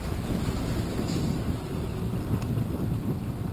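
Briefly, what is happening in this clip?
City street traffic heard from a moving bicycle: a steady low rumble of nearby truck engines and tyres, with wind on the microphone.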